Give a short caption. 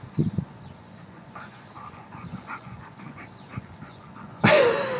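Black Labrador and a young puppy play-wrestling: quiet scuffling.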